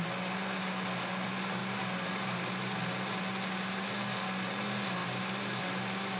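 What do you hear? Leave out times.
Electric mixer grinder running steadily at full speed with a loud motor whine, its stainless-steel jar held down by hand, grinding cooked tomatoes into a smooth chutney paste.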